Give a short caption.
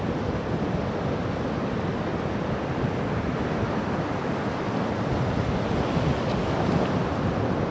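Surf washing and breaking along a beach, a steady rush of water with wind buffeting the microphone. It swells louder a few times as waves break.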